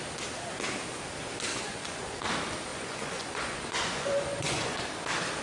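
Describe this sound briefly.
Sharp slaps of hands and forearms meeting as two karateka loop blocks and punches in a partner drill.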